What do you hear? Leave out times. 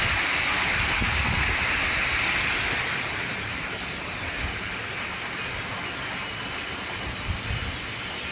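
Steady rush of water flowing in open concrete treatment basins.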